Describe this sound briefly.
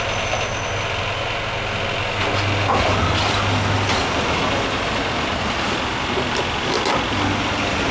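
A 1990 Mitsubishi passenger elevator heard from inside the car, running with a steady low hum as it travels and arrives at a floor.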